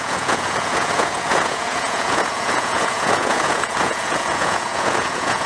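Cruiser motorcycle's engine running at a steady road speed, heard under a constant rush of wind over a rider-mounted microphone.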